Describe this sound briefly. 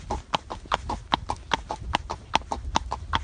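A horse's hooves clip-clopping on a paved road in a steady, even four-beat gait, one sharp knock after another.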